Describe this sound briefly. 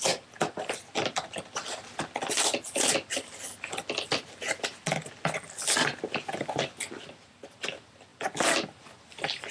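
Plastic and cardboard toy packaging being handled and pulled apart.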